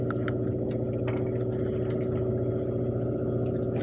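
Sportfishing boat's engine running steadily with an even, constant hum, with a few faint clicks scattered through it.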